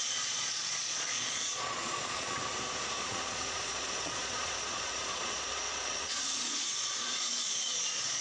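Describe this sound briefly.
Table saw running continuously while cutting wooden boards into strips.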